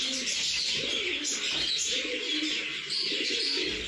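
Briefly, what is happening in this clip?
Racing pigeons cooing, several at once and overlapping, with high chirping calls scattered over the top.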